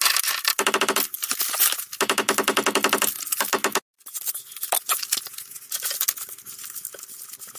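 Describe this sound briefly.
A power chisel or hammer drill hammering into brick in stuttering bursts, cutting out the back half of the brick behind a lintel.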